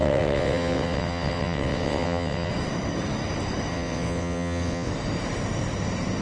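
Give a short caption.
Train moving along the rails with its wheels squealing: several high, thin tones held over a steady rumble.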